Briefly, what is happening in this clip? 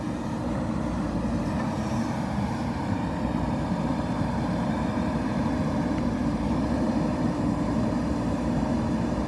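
JCB backhoe loader's diesel engine running steadily as the backhoe arm digs and loads soil.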